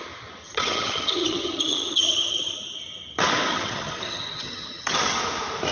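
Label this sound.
badminton racket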